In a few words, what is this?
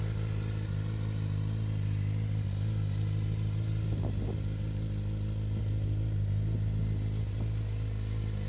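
motorcycle engine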